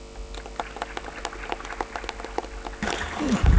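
Light, scattered applause from a small audience: sparse, uneven handclaps, a few at a time, with a low thud near the end.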